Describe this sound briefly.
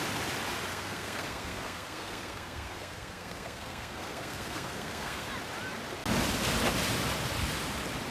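Rough, choppy inlet water rushing and splashing, with wind rumbling on the microphone.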